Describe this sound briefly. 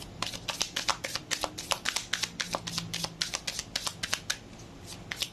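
A deck of tarot cards shuffled by hand.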